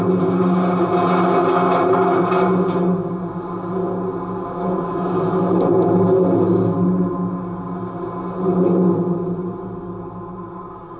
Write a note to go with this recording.
The Tancarville bridge, recorded with contact microphones. This is the inside life of this bridge, and especially the two huge cables which prop the bridge structure.